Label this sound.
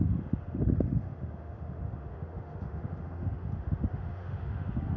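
wind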